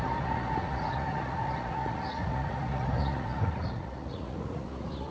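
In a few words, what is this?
tram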